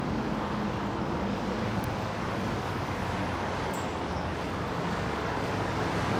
Soundscapes > Urban
20251024 EstacioLaCampana Cars Bike Humans Voices Stressful
Voices, Stressful, Cars, Humans, Bike